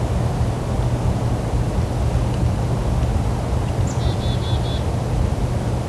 Three Pines Rd., Bear Lake, MI, USA - Early Spring Survey
Emma surveys a yard now free of snow but still covered in last fall's leaves. After noticing a fluttering, battered piece of shrink-wrap a few doors down, she sounds the alarm (the entire road is an extension of her yard, especially during the quiet winter). Also chickadees and a plane overhead. Stereo mic (Audio-Technica, AT-822), recorded via Sony MD (MZ-NF810, pre-amp) and Tascam DR-60DmkII.